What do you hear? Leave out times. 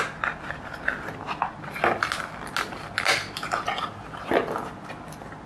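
Stiff die-cut card pieces being popped and torn out of a cardboard model-kit sheet: irregular sharp snaps and short crackles, with quiet gaps between.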